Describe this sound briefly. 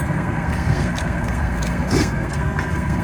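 A person chewing spicy noodles with wet mouth sounds and small clicks.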